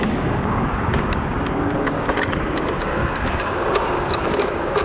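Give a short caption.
Zero 10x electric scooter's hub motor whining as it accelerates.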